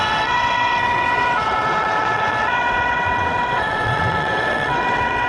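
Scale RC model fire truck's sound unit playing a German two-tone fire-engine siren, stepping between a high and a low note about once a second.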